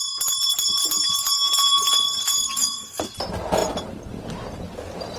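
Shaman's hand bell ringing and jingling rapidly, several bright held tones with quick metallic strikes, used to call the spirit at the start of a trance ritual. The ringing stops about two-thirds of the way through, leaving quieter, indistinct noise.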